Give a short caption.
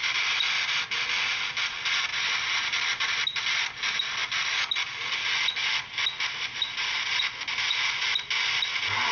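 Steady hiss of radio-like static broken by rapid, irregular clicks and crackles, played through a phone's speaker from a ghost-box (spirit box) app that is sweeping for spirit voices.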